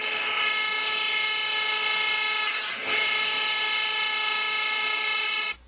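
Whirlpool clothes dryer running with a loud, steady pitched drone that cuts off suddenly near the end, with a short break about halfway through. It is the noise that calls for checking the blower housing, where a pen or pencil fallen in through the lint filter opening is the major cause.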